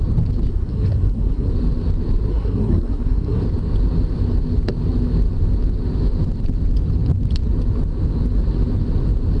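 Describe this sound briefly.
Car road and engine noise heard from inside the cabin while driving, a steady low rumble.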